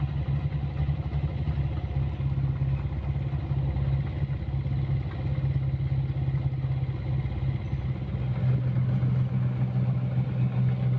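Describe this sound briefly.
Rice combine harvester (a 1550 model) travelling along a lane, its diesel engine running with a steady low hum and some rattle from the machine.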